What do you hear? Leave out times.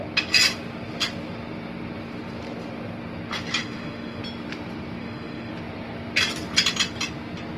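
Scattered light clinks and taps of kitchen utensils and dishes over a steady low hum.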